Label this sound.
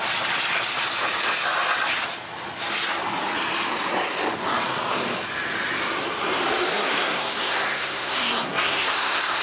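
air blower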